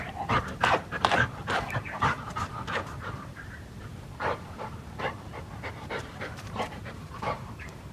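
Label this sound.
dog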